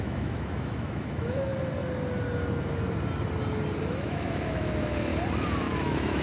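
Steady low engine rumble, plausibly from the motor of the barge carrying an excavator and concrete mixer as it passes beneath the bridge. From about one and a half seconds in, a faint thin whine glides slowly down in pitch, jumping up twice, and the sound grows slightly louder near the end.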